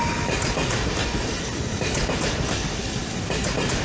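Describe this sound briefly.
Electric multiple-unit passenger train rolling past close by: its wheels click in quick clusters over rail joints.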